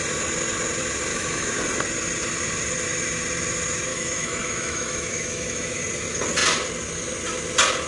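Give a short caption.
Steady machinery hum and hiss with a thin high whine.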